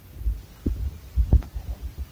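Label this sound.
handling noise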